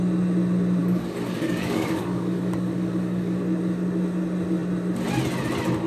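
Electric sewing machine running steadily, its motor humming evenly as it stitches, with a slight change in its note about half a second in and again near the end.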